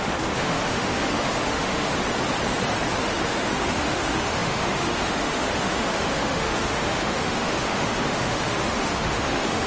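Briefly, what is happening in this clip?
Steady rushing water, a dense even hiss with no change in pitch or rhythm.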